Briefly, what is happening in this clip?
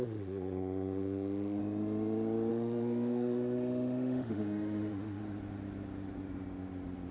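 Motorcycle engine, heard from inside the rider's helmet.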